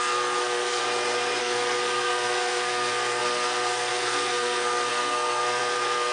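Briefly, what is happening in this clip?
Homemade turbo stove (turbokamina) running.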